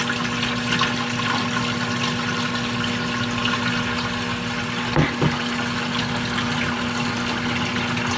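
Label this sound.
running water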